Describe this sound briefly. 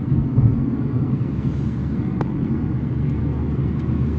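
Fiat Egea's engine and tyre noise heard from inside the cabin while driving.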